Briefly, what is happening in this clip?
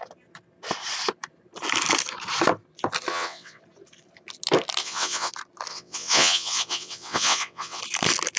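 A foil-wrapped trading-card pack being torn open and crinkled by hand.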